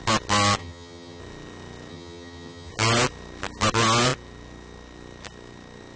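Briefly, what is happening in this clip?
A voice speaking in short phrases with pauses between them, over a steady electrical hum and hiss.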